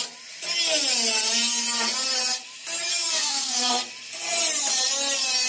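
Electric angle grinder with a cut-off wheel slicing through the sheet-steel floor of a 1975 Ford F100 pickup bed: a whine whose pitch sags as the wheel bites into the metal, dropping away briefly three times.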